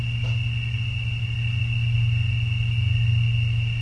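Background room tone in a pause between words: a steady low hum with a continuous high, thin cricket trill above it.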